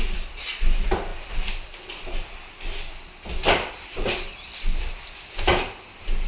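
Footsteps on a wooden floor, a soft knock about every half second to a second, over a steady high-pitched hiss.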